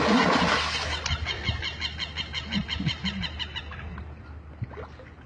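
Shallow lake water splashing at the bank as it is slapped by hand to call fish. A loud burst of splashing comes first, then a quick run of light slaps, about four a second, that fades away over about four seconds.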